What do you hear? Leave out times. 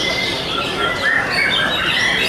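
Several caged white-rumped shamas (murai batu) singing at once: a dense, continuous tangle of rapid whistles, chirps and trills.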